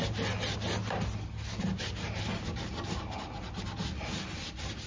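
Microfiber cloth rubbing back and forth over the painted steel door of a 1968 Ford Mustang, wiping off cleaner and grit, with a single light knock about a second in.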